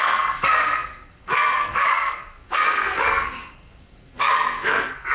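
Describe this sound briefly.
Small dog barking in repeated bursts of two or three quick barks.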